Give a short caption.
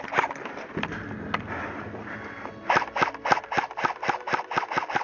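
Airsoft rifle firing.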